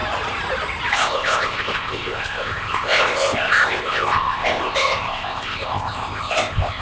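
A flock of native village chickens clucking and calling over one another, many short calls overlapping without a break.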